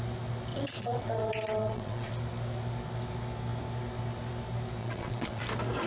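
Sharp clicks and cracks of a small plastic drink bottle's screw cap being twisted open and handled, about half a second in and again near the end, over a steady low hum.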